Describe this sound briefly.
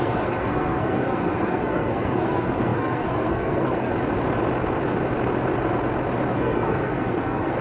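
Steady road noise inside a car cruising at about 85 km/h on a wet expressway: an even drone of tyres and engine heard from the cabin.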